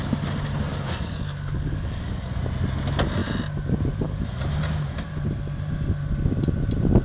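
Engine of a lifted Willys pickup running at low revs as it crawls over boulders, its pitch lifting briefly a few times with small throttle rises. Sharp clicks and knocks are scattered throughout.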